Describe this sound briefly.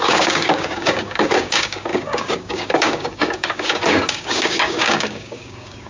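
Hand tools and loose parts clicking, knocking and scraping against the bare sheet-metal shell of a stripped car door as it is taken apart.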